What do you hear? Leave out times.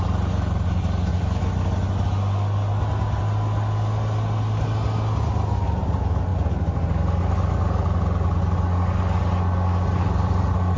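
Engine of a snow vehicle running steadily at cruising speed while towing a passenger sled over snow, its pitch wavering only slightly.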